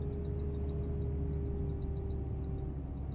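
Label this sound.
vehicle interior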